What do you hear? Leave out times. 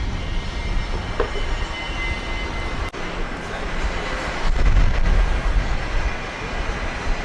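Airbus A320-family jet airliner engines at takeoff power.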